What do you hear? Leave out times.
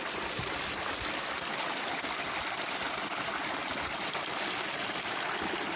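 Small woodland stream running and trickling over rocks and fallen beech leaves in a steady rush.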